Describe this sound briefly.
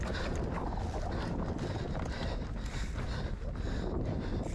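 Wind rushing over the microphone of a mountain bike ride camera, over the rolling noise of knobby tyres on a dirt singletrack. The bike's chain and frame rattle and clatter over bumps throughout.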